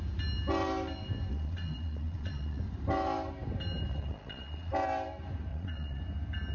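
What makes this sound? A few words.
train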